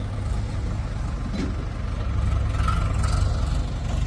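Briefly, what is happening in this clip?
Diesel farm tractor engine running steadily under load as it tows a heavy trailer-mounted mud-mixing machine.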